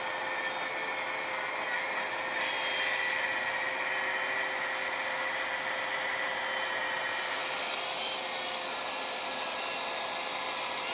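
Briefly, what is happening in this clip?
TICHOP TPS-140BL-B cordless plunge saw cutting through 30 mm MDF along its guide rail with the blade bevelled to 45°.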